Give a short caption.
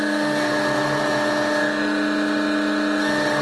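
Industrial winch motor running steadily with an even whine while it pays out wire rope to lower a suspended load.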